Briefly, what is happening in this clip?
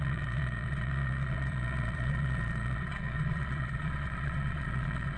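Motorcycle engine running steadily while riding along at road speed, heard from the bike itself.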